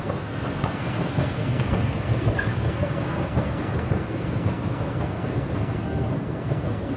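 Long escalator running while carrying a rider down: a steady low mechanical rumble with faint scattered clicks, growing louder about half a second in.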